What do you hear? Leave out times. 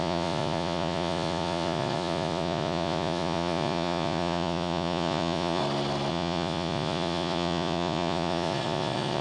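An engine running at a constant speed, its pitch and loudness holding steady with no revving or change.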